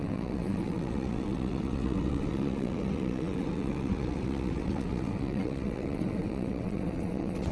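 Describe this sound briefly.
Diesel engine of a backhoe loader running steadily. Soil and stones clatter as the bucket dumps them into the truck's steel cargo bed.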